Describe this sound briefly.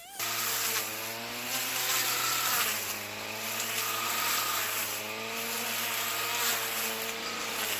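Stihl FS 460 two-stroke brushcutter with a metal blade, running at high revs while cutting wet, tall grass; its pitch dips and recovers as the blade takes load.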